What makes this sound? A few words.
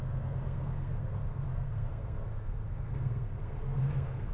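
truck engine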